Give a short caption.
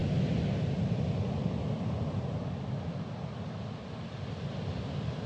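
Sea waves breaking and washing over a pebble and sand beach, swelling and ebbing in slow surges.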